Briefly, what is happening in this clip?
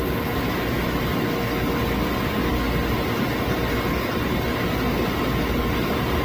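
Model train running on a layout.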